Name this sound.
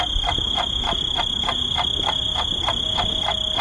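ticking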